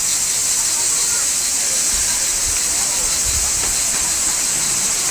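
A steady, high insect buzzing chorus from the trees, with faint distant voices of people.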